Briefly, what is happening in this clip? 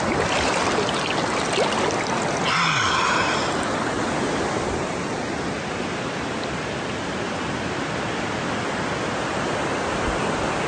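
Fast-flowing, swollen river rushing steadily.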